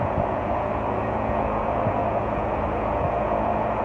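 Two large barn fans running steadily: a constant whooshing hum with a low steady tone. The airflow buffets the microphone with faint low thumps.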